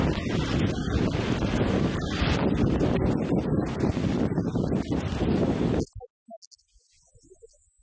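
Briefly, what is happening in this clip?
Wind buffeting the microphone out on choppy open water, a loud, gusting noise that rises and falls.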